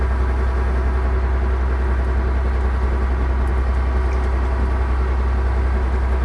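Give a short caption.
Fishing boat's engine running steadily at a constant speed, a low drone with a fixed hum.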